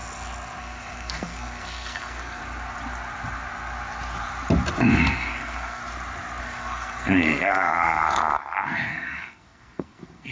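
Liquid plant nutrient poured from a bottle into a small glass measuring cup, a faint steady trickle, with a sharp knock about four and a half seconds in.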